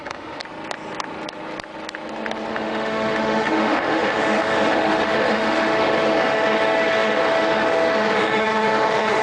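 A large passenger ship's engine droning steadily, growing louder for several seconds as the ship passes close by. Over the first two seconds there is a fading, even tapping, about three taps a second.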